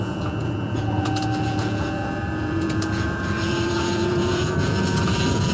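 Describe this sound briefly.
Class 399 electric tram-train running on the rails, heard from the driver's cab: a steady hum and rumble of the wheels and running gear.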